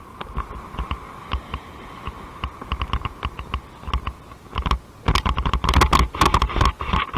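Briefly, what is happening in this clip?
Wind and handling noise on a paraglider pilot's onboard camera microphone during the final approach to landing.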